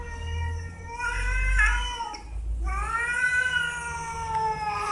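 Domestic cats in a face-off yowling: two long, drawn-out threat yowls, the second one sliding slowly down in pitch.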